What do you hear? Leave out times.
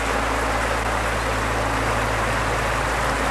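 Steady rush of a river flowing over stones.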